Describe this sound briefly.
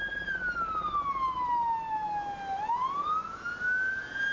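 UK emergency vehicle sirens.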